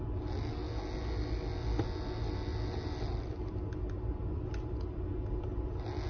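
Small screwdriver and wire working a relay module's screw terminal: a few faint, brief clicks over a steady low hum.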